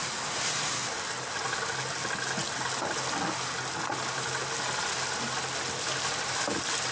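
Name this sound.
boat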